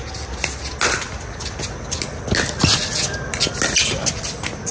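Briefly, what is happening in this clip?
Pickleball rally.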